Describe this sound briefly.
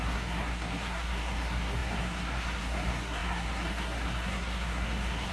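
Homemade magnet engine, driven by a small electric motor, running steadily with a low hum and a few steady tones.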